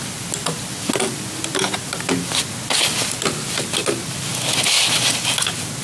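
Rubber loom bands snapping and slipping off the pegs of a plastic Crazy Loom as the finished chain is pulled off, making irregular light clicks. There is a brief rustle about four and a half seconds in.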